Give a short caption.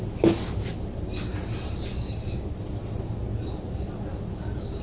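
Kitchen dishes and a cup being handled on a countertop: a few light knocks.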